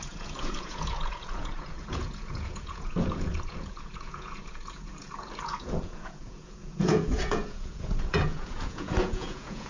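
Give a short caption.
Water sloshing and splashing as grain is swished by hand in a plastic bowl of water and the water is poured off, in irregular splashes and drips.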